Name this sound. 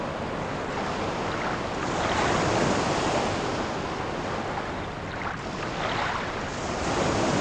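waves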